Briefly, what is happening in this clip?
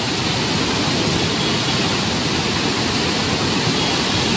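Floodwater released through dam spillway gates, churning and spraying.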